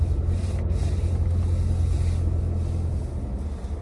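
Steady low rumble of engine and road noise inside a Honda car's cabin while it is being driven.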